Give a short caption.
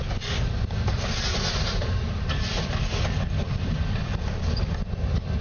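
Freight train of boxcars rolling past close by: a steady rumble of steel wheels on the rails, with continual clacking as the wheels run over rail joints.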